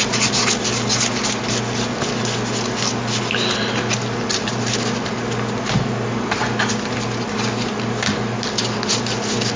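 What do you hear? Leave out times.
A stack of NBA Hoops basketball cards being flipped through by hand, the card edges sliding and snapping against one another in quick, irregular ticks and rubs.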